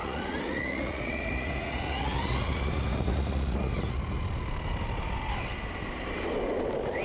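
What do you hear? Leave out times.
Brushless electric motor of a Maverick Quantum MT Flux RC monster truck whining as it is driven, its pitch rising and falling again and again with the throttle, over a low rumble.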